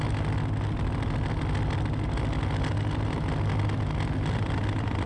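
Two-stroke snowmobile engine on an Avid MKIV homebuilt plane idling steadily, propeller turning, while it is warmed up before takeoff.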